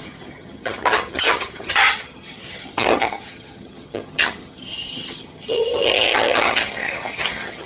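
Wooden puzzle pieces knocking and clattering against a plastic high-chair tray and wooden puzzle board as a toddler handles them: a string of separate knocks, busier about five and a half seconds in.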